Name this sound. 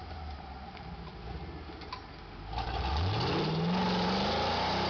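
buggy engine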